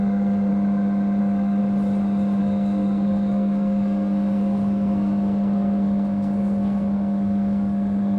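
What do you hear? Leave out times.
Class 319 electric multiple unit heard from inside the passenger saloon while running. A strong steady low hum sits under several fainter whining tones that climb slowly in pitch as the train gathers speed, over a continuous rumble from the running gear on the track.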